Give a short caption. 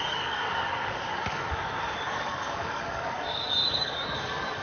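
Sports-hall ambience with echoing chatter of players and spectators, a few sharp thuds of balls hitting the hardwood floor, and a couple of brief high squeaks.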